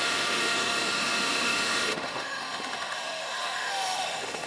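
Moped engine running at steady high revs with a buzzing, many-toned note. After about two seconds the sound changes and the pitch wavers up and down as the revs rise and fall.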